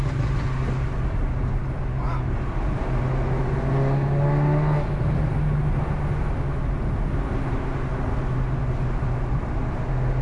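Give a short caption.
Audi S3 (8Y) 2.0-litre turbocharged four-cylinder with a catless 4-inch downpipe, heard from the cabin with the window down while cruising: a steady low exhaust hum with road and wind noise.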